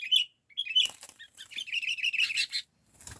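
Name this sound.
bulbul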